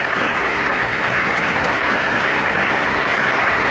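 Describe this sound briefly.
A large opera-house audience applauding during a curtain call, a dense steady clapping that builds gradually louder.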